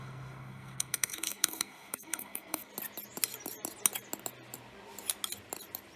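A faint low hum, then from about a second in a quick, irregular run of sharp clicks and clinks, like small hard objects tapping against each other.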